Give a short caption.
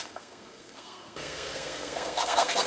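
Silver ring being cut and shaped by hand.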